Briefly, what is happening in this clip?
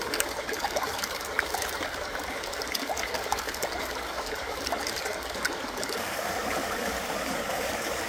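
A small woodland stream trickling and babbling over rocks, a steady rush of water.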